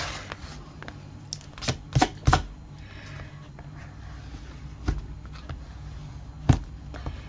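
Bone folder rubbed over freshly glued paper to burnish it down, a short scraping rub at the start. Then a few sharp taps and paper clicks as the tool and paper are handled: three close together one and a half to two and a half seconds in, and single ones later.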